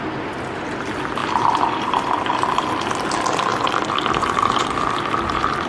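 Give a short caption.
Freshly boiled water poured from a collapsible silicone electric travel kettle into a ceramic mug with a tea bag.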